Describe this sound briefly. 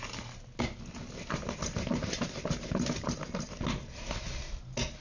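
A hand beating thick urad dal batter in a steel bowl: irregular wet slaps against the batter, with a few sharper knocks. The batter is being whipped to lighten it for soft badi.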